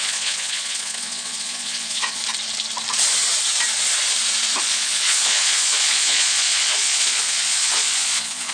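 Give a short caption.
Spices and sliced onions frying in hot oil in an iron wok, sizzling steadily, with a metal spatula stirring and scraping against the pan now and then.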